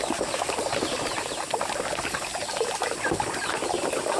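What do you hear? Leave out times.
Ducks calling and dabbling in water, with many small splashes.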